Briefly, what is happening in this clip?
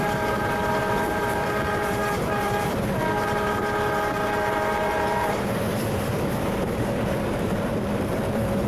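Alco WDM3D diesel locomotive running at speed, its engine and wheels on the rails heard from inside the cab, with the locomotive's multi-tone horn sounding.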